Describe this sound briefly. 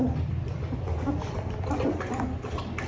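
Three-week-old Labrador puppies whimpering.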